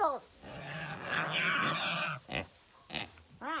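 Pig making a long, rough, noisy sound with a low rumble, its snout right against the phone, starting about a second in and lasting over a second. A person laughs at the start and again near the end.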